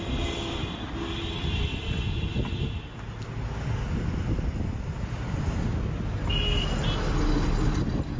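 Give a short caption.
Street traffic with engines running and several vehicle horns honking.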